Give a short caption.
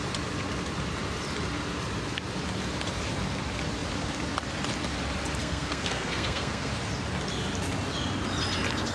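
Steady outdoor background noise in the rain: an even wash of falling rain and city traffic, with a few faint clicks.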